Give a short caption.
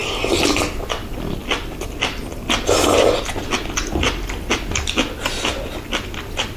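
Close-up eating sounds: chewing and slurping of food, including seaweed soup, with many small clicks of chopsticks and a spoon against bowls and teeth.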